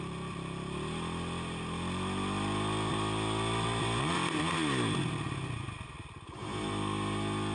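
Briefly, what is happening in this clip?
Kawasaki KLX450R's single-cylinder four-stroke engine running in gear with its wheel off the ground and spinning.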